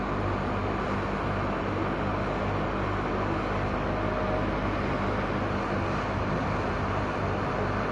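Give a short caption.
Hot-air rework nozzle blowing a steady hiss of air over a RAM chip, reflowing its dry solder joints under fresh solder paste.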